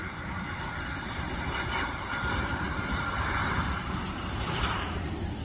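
Boeing 737-700's CFM56-7B turbofan engines on final approach: a steady multi-tone whine over a low rumble, growing louder through the first few seconds as the jet comes closer.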